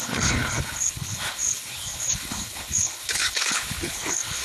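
Insects chirping over low wind rumble on the microphone: short high chirps a few times a second. There is a louder low buffet about half a second in and a cluster of sharp clicks a little past three seconds.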